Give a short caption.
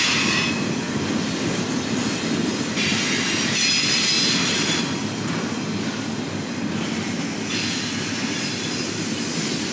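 Double-stack intermodal freight cars rolling past in a steady rumble.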